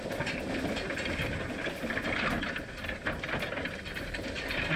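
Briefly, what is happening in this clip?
Old four-bar hay rake clattering as it is towed across a hay field, its steel reel bars and tines rattling in a steady, busy clatter of small metallic clicks.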